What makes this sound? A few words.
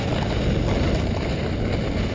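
sled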